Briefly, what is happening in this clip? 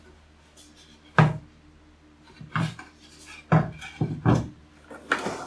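A cordless drill-driver runs in five short bursts, driving screws through small wooden cleats into a plywood disc. After the drilling stops, a series of light knocks and taps follows.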